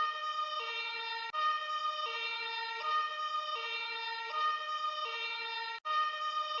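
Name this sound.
siren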